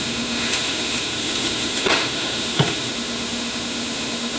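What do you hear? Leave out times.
Meat frying in a nonstick pan: a steady sizzling hiss.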